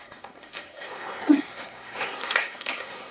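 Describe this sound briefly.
Cardboard shipping box being cut and pulled open with a knife: irregular scraping, tearing and crinkling of cardboard, with scattered sharp clicks and knocks.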